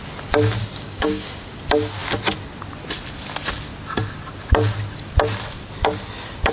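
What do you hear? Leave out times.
Large knife chopping a notch into a dead log.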